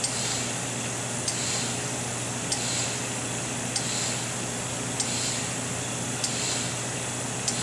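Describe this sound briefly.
ATV SRO 702/704 reflow oven running in its cool-down step, lamps off, with nitrogen flowing through the chamber: a steady hum and hiss.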